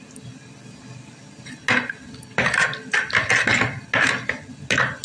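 A hand mixing sugar and yeast into milk in a plastic mixing bowl: a run of short knocks and splashy swishes starting about one and a half seconds in.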